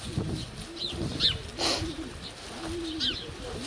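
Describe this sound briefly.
Birds calling.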